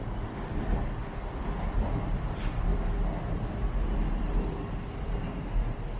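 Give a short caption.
Steady rumble of city street traffic.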